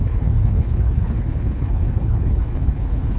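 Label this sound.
car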